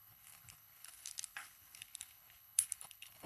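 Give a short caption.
Plastic K'nex pieces being handled and snapped together: irregular sharp clicks and brief rustles of parts, faint overall with a few louder snaps.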